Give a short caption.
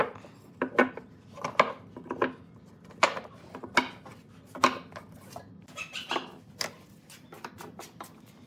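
A miter saw cuts through a thin wood strip.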